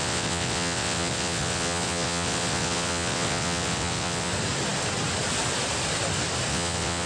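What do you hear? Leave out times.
Steady seashore ambience: an even rush of wind and small waves at the shoreline, unchanging throughout.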